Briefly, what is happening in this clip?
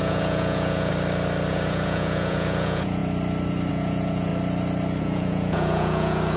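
Small gas engine of an Ariens 22-ton log splitter running steadily at a constant speed.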